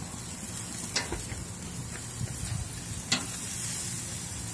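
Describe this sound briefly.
Hot dogs sizzling steadily on a grill grate, with a dozen or so sharp metallic clicks as tongs turn them against the grate.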